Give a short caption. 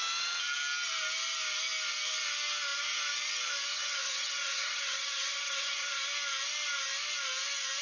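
Small right-angle grinder with an abrasive disc grinding down a TIG weld bead on sheet steel.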